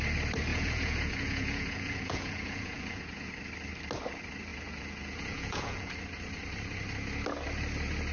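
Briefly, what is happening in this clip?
Axe striking the edge of a large sawn stump, splitting off chunks of firewood.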